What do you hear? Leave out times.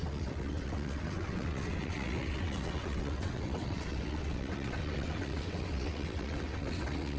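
Norfolk Southern freight train rolling past: the diesel locomotives' steady low rumble gives way to freight cars' wheels clicking and rattling over the rails.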